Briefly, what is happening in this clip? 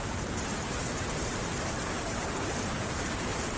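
Steady chorus of crickets, a continuous high-pitched chirring that neither starts nor stops.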